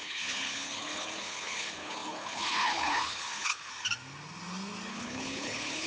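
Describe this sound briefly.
A 2001 Mercury's V8 revs hard in repeated burnouts through a locked differential. Its pitch climbs and holds high several times over the rushing squeal of spinning rear tyres.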